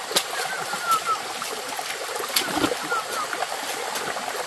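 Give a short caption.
Forest ambience.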